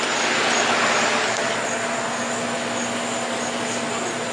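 Car moving slowly: steady engine and tyre noise with a constant low hum.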